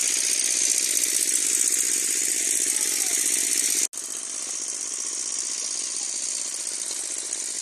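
A small engine running steadily with a rapid even pulse. It drops out abruptly for an instant about three and a half seconds in, then carries on a little quieter.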